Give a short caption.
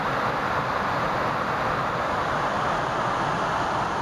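Water pouring over a low stone mill-dam spillway.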